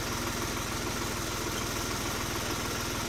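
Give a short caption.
New Holland tractor's diesel engine idling steadily while hitching up a disc harrow.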